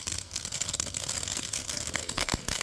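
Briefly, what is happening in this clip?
Ground fountain firework spraying sparks. It starts as a steady hiss.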